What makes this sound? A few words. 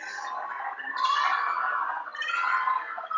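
laughter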